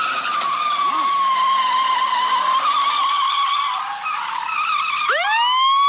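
Car tyres screeching as the sedan lurches hard away from a standing start, a wavering squeal lasting about five seconds. About five seconds in, a police siren winds up in a rising wail, holds for about a second, and cuts off abruptly.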